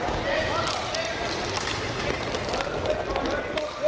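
Inline hockey game in play: players' voices calling out, with several sharp clacks of sticks striking the puck and the floor.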